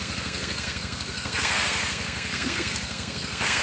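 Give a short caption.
A small engine runs steadily.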